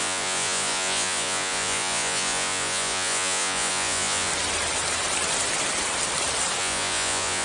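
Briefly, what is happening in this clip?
Steady rainfall: a dense, even hiss of countless drops that keeps on without a break or change.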